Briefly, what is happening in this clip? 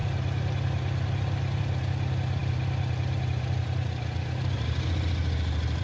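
Honda motorcycle engine idling steadily, heard up close from the bike itself.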